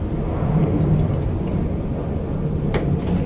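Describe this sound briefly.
A few sharp clicks and knocks over a low steady hum.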